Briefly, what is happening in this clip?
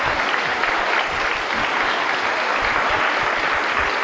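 Audience applauding.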